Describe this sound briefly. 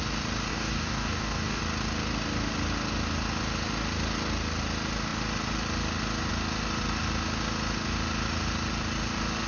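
High-reach demolition excavator's diesel engine running steadily under load.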